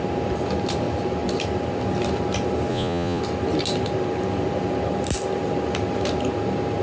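Jonah crab claw shell being cracked and picked apart by hand: scattered sharp cracks and clicks, the loudest about five seconds in.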